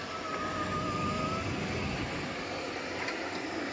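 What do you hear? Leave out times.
Hako Sweepmaster B 1200 RH battery ride-on sweeper working over brick paving.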